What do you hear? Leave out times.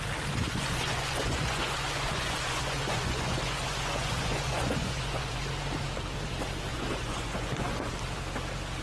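Range Rover Sport L494 crawling slowly up a steep loose gravel slope, its engine running low under a steady crunch and hiss of tyres on gravel and stones, with a few sharp clicks of stones popping out from under the wheels. The car is struggling for traction after getting stuck.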